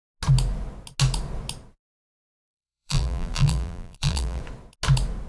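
Computer keyboard keys and mouse buttons clicking in about six short bursts, with dead silence between them.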